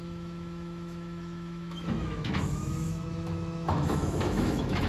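Rear-loading garbage truck's engine running steadily, then about two seconds in the hydraulic cart tipper starts lifting a bin of wooden pallets and the engine's pitch shifts under the load. From about four seconds in it grows louder and rougher as the tipped bin and pallets rattle over the hopper.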